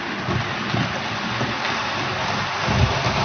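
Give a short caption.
Model train running on a layout: the locomotive's motor and the wheels of a long rake of coaches rattle and click over the rail joints and pointwork in a steady noisy rumble.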